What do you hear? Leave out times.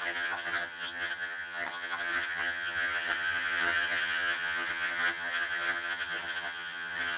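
Heavy rain falling steadily on a wet road, a dense close patter of drops, with vehicles swishing past through the water on the road.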